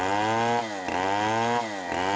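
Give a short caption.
Two-stroke TECOGOLD chainsaw ripping a waru log lengthwise under load.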